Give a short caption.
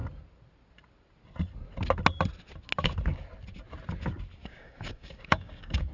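Camera handling noise: the camera rubbing and knocking against a sweatshirt in several dense bursts, with scattered clicks and thumps in a small open boat.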